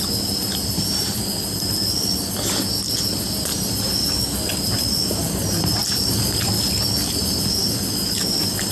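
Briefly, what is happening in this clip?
Insects chirping steadily at night, a continuous pulsing high trill. Over it come soft clicks and smacks of eating rice by hand from a plate, picked up by a lapel microphone; the sharpest click falls late on.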